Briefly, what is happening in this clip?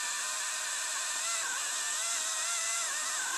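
WEN 16-inch cordless electric chainsaw cutting through a log. The motor whines steadily and its pitch wavers and dips as the chain bites into the wood.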